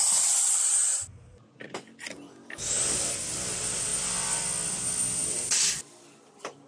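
Electric drill with a twist bit in steel, its motor whine fading away as the bit clears a plate, followed by a few light metallic clicks from handling the steel plate and vise. About halfway through a second steady whirr with a high whine sets in and ends with a sharp knock.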